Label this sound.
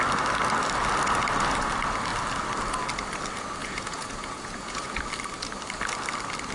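skis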